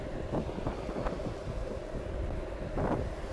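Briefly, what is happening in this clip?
Strong wind buffeting the microphone of a camera mounted on a moving bicycle, a constant low rumble with a steady hum underneath.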